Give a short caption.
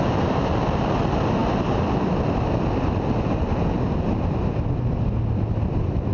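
Steady wind rush over a hood-mounted camera on a C6 Corvette at track speed.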